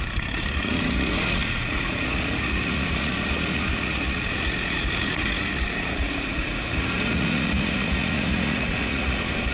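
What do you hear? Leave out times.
Quad bike (ATV) engine running as it is ridden along a rough dirt track, the revs rising and easing off several times. Short knocks and rattles come through now and then.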